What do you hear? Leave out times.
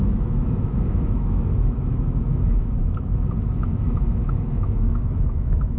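2023 Subaru BRZ's flat-four engine heard from inside the cabin.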